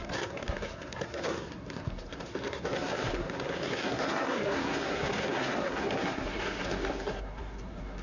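Charcoal being handled inside a metal grill: scattered clinks and knocks, then a longer stretch of crunching, rustling clatter that eases off near the end.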